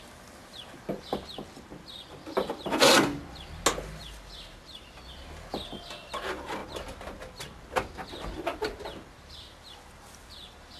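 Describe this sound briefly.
Chickens clucking, with short, high, falling peeps repeating throughout.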